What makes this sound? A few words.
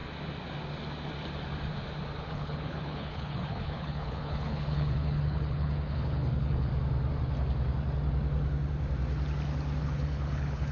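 boat engine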